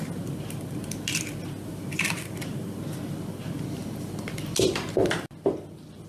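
A spoon working thick choux pastry dough in a bowl: scattered soft clicks and squelches over a faint steady low noise. The sound drops away to near quiet about five seconds in.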